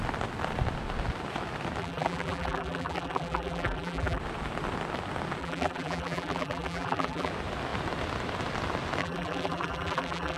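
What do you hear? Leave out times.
Steady rain falling, a dense even patter of many small drops.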